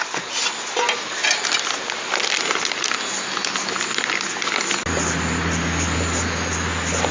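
Crinkling and sharp clicking of packaging handled by hand beside an aluminium mess tin, with insects chirping in a steady high tone. A little past halfway the crinkling thins out and a steady low hum starts suddenly.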